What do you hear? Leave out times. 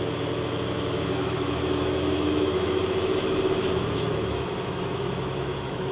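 Orion VII NG transit bus's Cummins ISL inline-six diesel and Allison B400R automatic transmission running while the bus drives, the engine note rising and dropping several times with changes in speed and gear.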